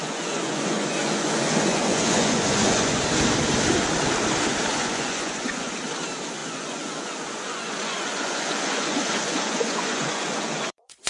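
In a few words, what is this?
ocean waves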